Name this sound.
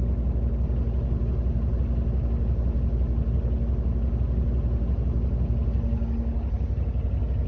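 bulldozer engine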